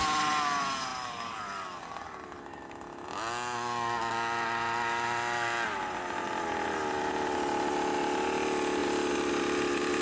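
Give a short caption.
27cc two-stroke gas engine of an FG RC monster truck, revving up and falling back in three long runs.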